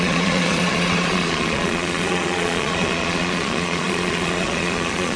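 Steady electric hum of an aquarium pump running, with the even fizzing hiss of air bubbles rising through the tank water.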